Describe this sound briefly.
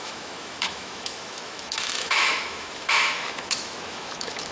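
Small screwdriver clicking and tapping on the metal screws of a laptop's processor heatsink as they are loosened, with irregular light clicks and a few short bursts of scraping and handling of small parts.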